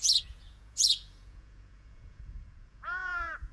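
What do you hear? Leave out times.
Small birds chirping and chattering rapidly.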